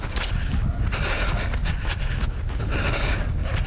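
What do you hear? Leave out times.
Wind buffeting the microphone of a camera carried by a runner during a road race, with the runner's footfalls as short knocks throughout.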